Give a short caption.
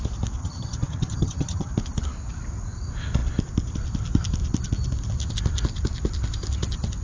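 Resin being dabbed into fiberglass mat: a quick, irregular run of soft taps and pats, with a low steady rumble underneath.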